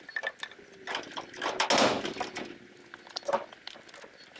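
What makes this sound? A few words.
PVC pipe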